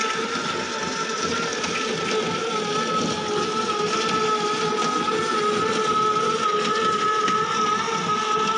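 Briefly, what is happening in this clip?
Motor of a walk-behind cow dung collecting machine running steadily as it is pushed over dung, a constant whine over an even rough noise.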